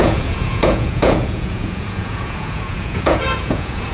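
A large curved fish-cutting knife chopping parrotfish on a wooden log block: three sharp chops in the first second and a half, then one more about three seconds in.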